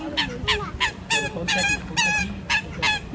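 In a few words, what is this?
goose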